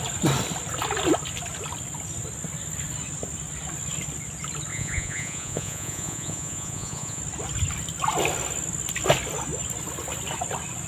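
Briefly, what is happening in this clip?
Water splashing and sloshing in short bursts as swimmers stroke and dive in a shallow spring, over a low trickling hiss, with a steady high-pitched tone in the background.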